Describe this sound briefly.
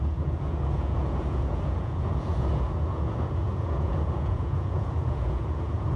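Metro Sul do Tejo light-rail tram heard from inside while it runs along the line: a steady low rumble from the wheels and running gear.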